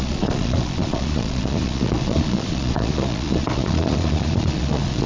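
Handling noise from a handheld camera being moved around the cab: a low rumble with scattered light clicks and ticks, and one brief high chirp near the end.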